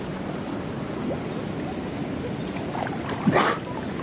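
Water sloshing and splashing steadily around the spearfisher, with one louder surge of water about three and a half seconds in.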